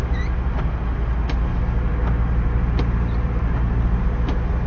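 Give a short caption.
Car running steadily at road speed, heard from inside the cabin: a steady low engine and road rumble, with a few faint ticks at irregular intervals.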